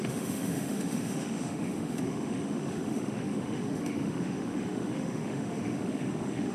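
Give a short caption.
Outdoor ambience of a river: a steady rush of flowing water.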